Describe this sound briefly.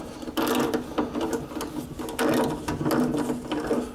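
Hands fitting a plastic mounting bracket and nut onto the back of a dash-mounted voltmeter: an irregular run of light clicks, taps and rubs of plastic and metal.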